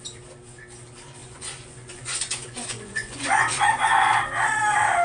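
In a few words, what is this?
rooster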